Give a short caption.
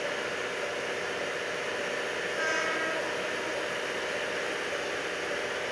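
Diesel railway engines idling steadily: a constant drone and hiss with a faint regular pulse.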